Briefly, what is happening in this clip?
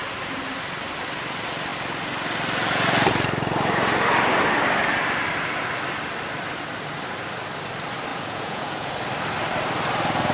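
Outdoor traffic noise.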